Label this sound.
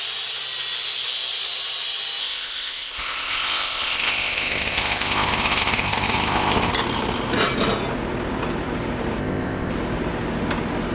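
angle grinder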